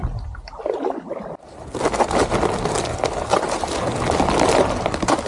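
Thin river ice crunching and crackling as a stand-up paddleboard is pushed through it: a dense run of sharp cracks and clicks that starts suddenly about one and a half seconds in, after a quieter stretch.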